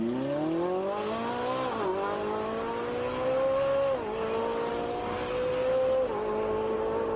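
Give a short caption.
Ferrari 458 Italia's V8 running steadily at a raised idle.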